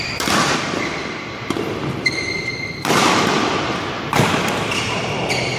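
Badminton rackets striking a shuttlecock in a doubles rally: several sharp hits, the two loudest about two and a half and four seconds in, echoing around a large hall. Short high squeaks of court shoes on the floor come between the hits.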